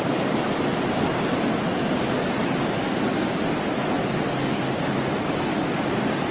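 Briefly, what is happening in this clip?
Ocean surf: large waves breaking and washing through, a steady rushing noise.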